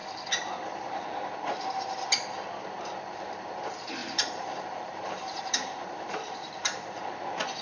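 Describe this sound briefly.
Bench drill press running steadily while its bit bores holes through a cymbal.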